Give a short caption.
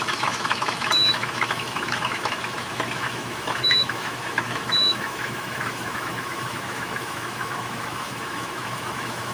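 Tocino (sweet cured pork) hitting a hot nonstick frying pan and sizzling.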